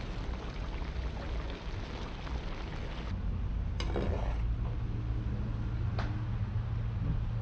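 Rice and carrots for plov sizzling in oil as a metal skimmer stirs them in a large kazan. About three seconds in, the sizzling hiss drops out and a steady low rumble takes over, with a couple of short knocks.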